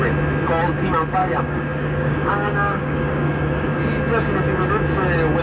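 Airbus A320 cabin noise in cruise: a steady drone of the jet engines and airflow with a constant low hum, unchanging throughout.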